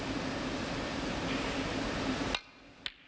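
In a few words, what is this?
applause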